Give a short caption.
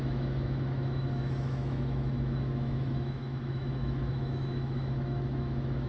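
Diesel locomotive of a commuter train running, a loud steady engine drone with a deep hum.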